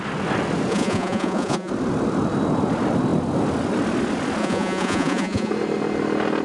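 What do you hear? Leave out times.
MD 530F helicopter's engine and rotor noise, with three sharp bangs of weapons fire.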